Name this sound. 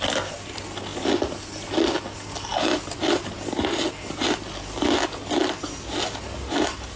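ice eating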